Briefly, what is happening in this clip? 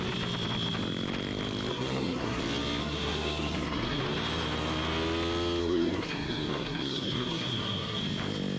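Pit bike's single-cylinder engine, heard from onboard, revving up and down through the corners.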